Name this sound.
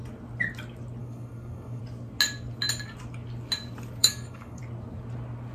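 cutlery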